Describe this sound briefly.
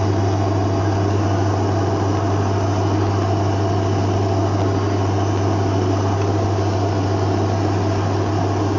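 Vacuum cleaner running steadily, hooked to the hose port of a wooden downdraft sanding box and pulling air down through its slatted top.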